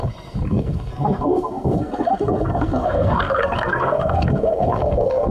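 Bubbling, gurgling water heard through an underwater camera as a freediver rises toward the surface, with air bubbles streaming around him.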